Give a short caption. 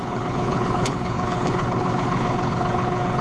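John Deere 5045E's 2.9-litre three-cylinder diesel engine running steadily at low speed, with a steady whine above its drone.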